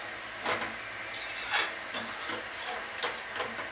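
A stainless steel slotted spoon stirring chicken curry in a steel pot, scraping and clinking against the pot several times, over a steady sizzle of the curry cooking in a little water.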